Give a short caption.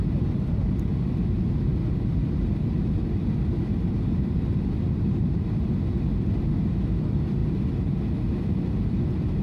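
Cabin noise inside a Boeing 737-700 on approach, heard at a window seat over the wing: a steady deep roar of airflow and CFM56-7 turbofan engines, with faint steady whine tones above it.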